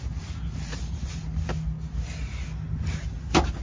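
A hand fumbling under a truck seat and its plastic trim, rubbing with light clicks and knocks and one sharper knock about three and a half seconds in, over a low rumble.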